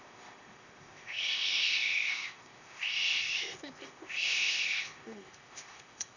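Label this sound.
cat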